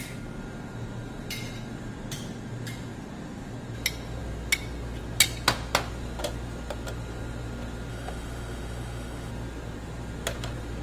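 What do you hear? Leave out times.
Metal ice cream spades clinking and scraping on a frozen granite slab as ice cream is chopped and folded with berry mix-ins.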